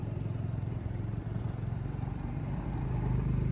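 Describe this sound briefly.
Motorcycle engine running while riding, with road and wind noise.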